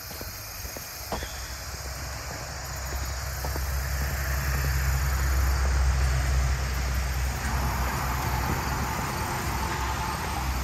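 A motor vehicle passing, its low engine rumble swelling to a peak about six seconds in and then easing off, over a steady chirring of insects.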